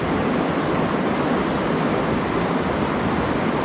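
Steady rushing of a river's flowing water, an even hiss without breaks.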